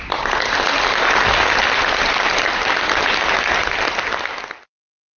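Audience applause for a dance performance: a couple of sharp early claps, then many people clapping steadily. The sound cuts off abruptly about a second before the end.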